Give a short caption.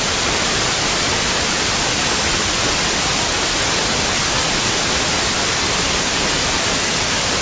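Steady, loud hiss of static, strongest in the high frequencies and unchanging throughout, typical of an audio track recording no real sound.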